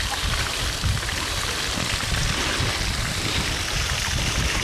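Water spilling over a small concrete weir into a pond: a steady rushing splash.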